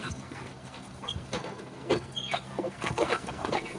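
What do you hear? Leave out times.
A dog vocalizing in short bursts, several times, over a low steady hum.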